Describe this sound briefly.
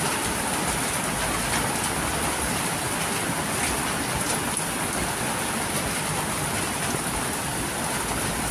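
Heavy rain falling steadily, a dense even hiss with scattered drop ticks, with water pouring off the edge of a roof.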